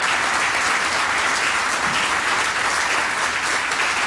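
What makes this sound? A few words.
applause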